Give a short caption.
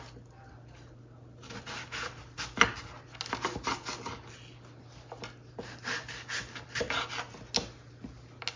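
Kitchen knife cutting raw peeled pumpkin into chunks on a wooden cutting board: irregular slicing strokes through the firm flesh, with the blade scraping and knocking on the board.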